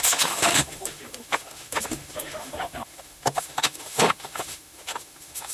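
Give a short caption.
Plastic underfloor heating pipe being handled and fitted onto the connectors of a heating manifold.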